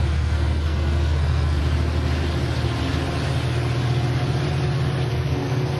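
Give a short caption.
A Metrolink push-pull commuter train with a Coaster F40PHM2-C diesel locomotive trailing rolls past and pulls away.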